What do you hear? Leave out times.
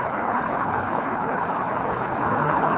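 Road traffic: cars driving past one after another on a multi-lane road. The rush of tyres and engines is steady, and it swells several times as single cars go by.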